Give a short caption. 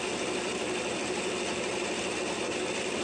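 Electric sewing machine running continuously, stitching along a folded fabric strap.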